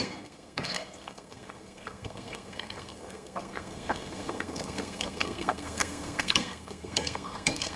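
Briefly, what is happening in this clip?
Jjapagetti noodles being slurped and chewed, with metal tongs and chopsticks clinking and scraping on ceramic plates in many short clicks.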